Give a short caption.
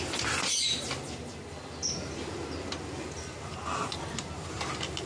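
Handling noise from an open metal rack-unit chassis being moved and turned on cardboard.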